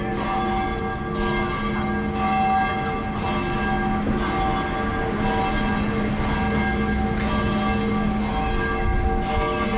Praha, Česká republika - Church Bells and children
Karlínské náměstí, 6pm the bells on the Church, trafic and kids playing.